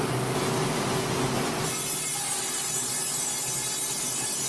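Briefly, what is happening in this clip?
Large vertical band saw cutting lengthwise through a big log: a steady rasping saw noise over a constant machine hum.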